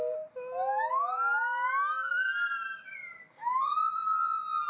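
Gibbons calling together: overlapping steady hoots, then long whooping calls that climb steeply in pitch, and about three and a half seconds in another call that rises and falls again.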